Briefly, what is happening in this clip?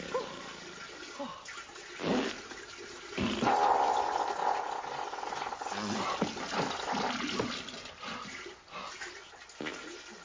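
Toilet sounds.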